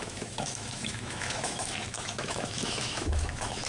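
Two people chewing mouthfuls of a bacon, egg and hash-brown breakfast burger up close to the microphone: a steady run of small wet crackling mouth clicks, with a soft low thump a little after three seconds.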